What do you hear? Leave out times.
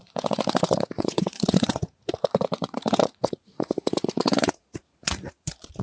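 Close-miked ASMR trigger sounds: long nails tapping and scratching on a padded fabric pouch.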